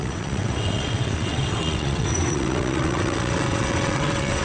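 Congested road traffic: a steady rumble of vehicle engines, with an engine hum coming in about two and a half seconds in.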